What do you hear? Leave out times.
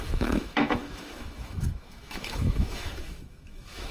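Rubbing and scraping handling noise with scattered small clicks as the wing screws holding a Trabant 601's radiator grille are turned out by hand.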